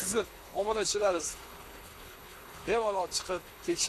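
Speech in short phrases, with a steady background hum in the gaps between them.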